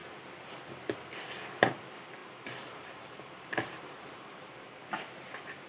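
Hand kneading and pressing crumbly ghee-and-flour nan khatai dough in a plastic bowl: scattered soft knocks and rustles, the loudest about one and a half seconds in.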